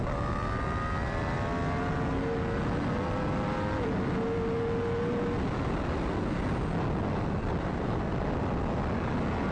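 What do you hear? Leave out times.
A 2021 Yamaha R1's crossplane inline-four, through a full Akrapovic exhaust, running hard at high speed under a loud rush of wind noise.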